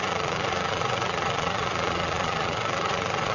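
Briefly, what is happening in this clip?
A steady, unchanging machine-like drone with a constant hum, with no separate bangs or changes in pitch.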